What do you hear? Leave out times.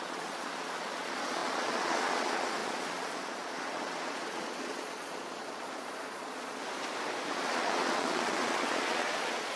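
Small Pacific Ocean waves breaking and washing up a sandy beach.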